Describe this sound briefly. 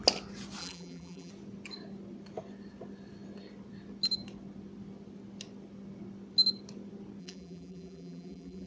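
Ultrasonic essential-oil diffuser's control board beeping.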